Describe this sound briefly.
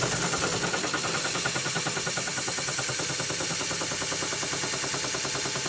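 Bench drill with a drum sander attachment running, its abrasive sleeve grinding against the curved inside edge of a wooden lyre frame.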